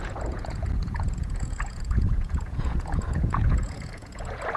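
Wind buffeting the microphone in gusts, loudest about two and again three and a half seconds in, over light water sounds at the shoreline.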